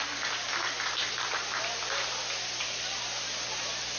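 Gym crowd chatter during a stoppage in a basketball game, with scattered short sharp sounds over a steady low hum.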